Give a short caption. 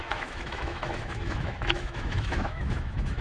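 Mountain bike riding along a rough dirt trail: a steady low rumble with many small clicks and knocks from the bike rattling over the ground.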